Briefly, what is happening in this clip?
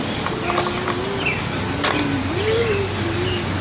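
A dove cooing faintly in a series of low, soft notes.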